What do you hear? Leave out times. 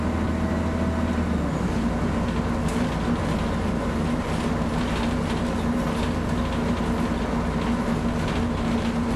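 Cabin sound of a Scania N113CRB non-air-conditioned city bus on the move: the diesel engine runs steadily with road noise, and fittings give off scattered rattles and clicks.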